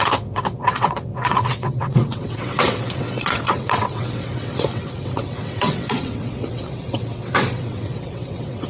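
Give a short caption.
Ratchet wrench clicking as a socket turns the axle nut on a semi truck's front wheel hub.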